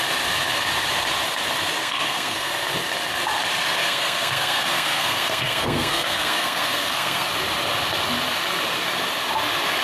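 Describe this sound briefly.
Chopped vegetables sizzling loudly in hot oil with cumin seeds in a stainless steel wok.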